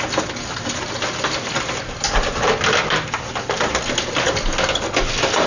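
Cloth towel rubbing in quick, repeated strokes over a hard plastic RC car body, buffing off a spray-on gloss coating; the strokes grow more distinct from about two seconds in.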